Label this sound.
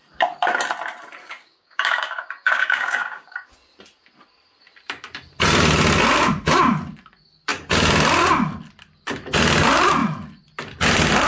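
impact wrench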